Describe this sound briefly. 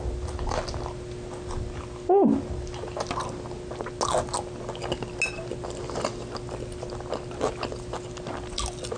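Close-up chewing of a mouthful of carne asada fries: many small wet mouth clicks and smacks.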